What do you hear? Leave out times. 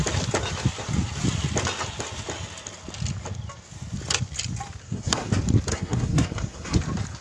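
Motorcycle rumbling unevenly as it bumps down a narrow, rough, overgrown dirt footpath, with repeated knocks and jolts from the uneven ground and vegetation.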